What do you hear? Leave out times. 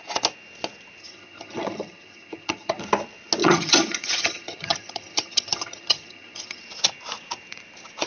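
Hand work with a Phillips screwdriver taking a plastic smoke-detector mounting plate off a ceiling: scattered clicks, knocks and scrapes of plastic and metal at irregular intervals.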